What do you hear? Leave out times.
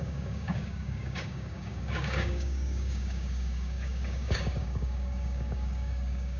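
Hitachi ZX110 excavator's diesel engine running steadily with a deep hum, a faint whine coming and going, and about four sharp knocks.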